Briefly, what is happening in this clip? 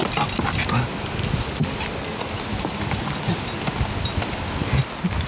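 A climber scrambling up a granite boulder: scattered scuffs and knocks of boots and hands on the rock.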